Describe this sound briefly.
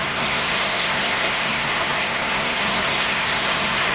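Slices of bread spread with butter and sugar sizzling in a hot non-stick frying pan, a steady hiss.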